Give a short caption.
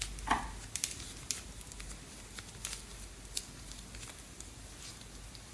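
Fluffy slime being stretched and folded by hand.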